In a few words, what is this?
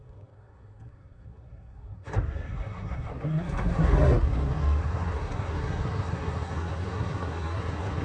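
bulldozer engine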